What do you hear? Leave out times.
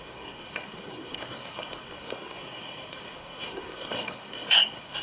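Bernese Mountain Dog eating wet food from a plate held up to its mouth by hand: small scattered smacks, clicks and taps of mouth and fingers on the food and plate.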